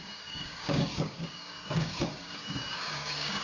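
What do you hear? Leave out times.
Cordless autofeed screw gun driving collated screws through plywood into the chipboard floor.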